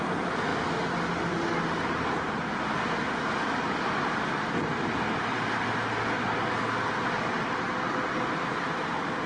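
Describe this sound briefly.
Tatra T5C5 trams running past on street track: a steady rumble of steel wheels on rail.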